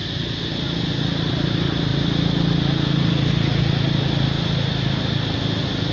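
A low engine hum that grows louder toward the middle, over a steady high-pitched insect drone.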